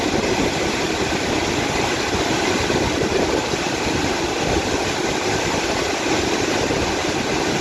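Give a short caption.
Fast mountain river rushing white over a stony bed.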